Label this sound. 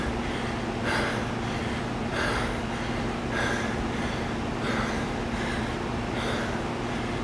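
breathing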